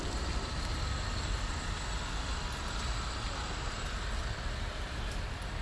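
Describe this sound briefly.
Steady low rumble of outdoor ambience, with faint voices in the background.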